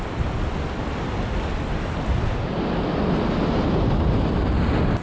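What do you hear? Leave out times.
Ocean surf washing against the boulders of a rock jetty, with wind buffeting the microphone.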